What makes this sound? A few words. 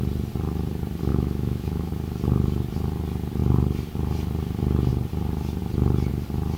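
cat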